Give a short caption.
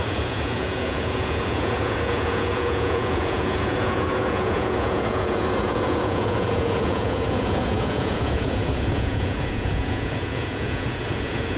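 Heavily loaded coal train of hopper wagons hauled by Queensland Rail electric locomotives rolling past: a steady rumble of wheels on rail.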